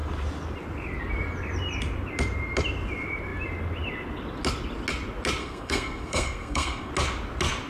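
Tool strikes on wood in a steady run of sharp knocks, about two a second, starting about four and a half seconds in, with faint bird chirps before them.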